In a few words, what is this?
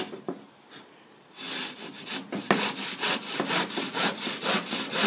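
handsaw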